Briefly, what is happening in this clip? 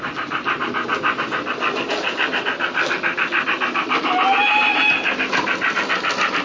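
Recorded steam sound of 15XX pannier tank No. 1501 played from a model locomotive's DCC sound decoder through its small built-in speaker: a rapid, even exhaust beat.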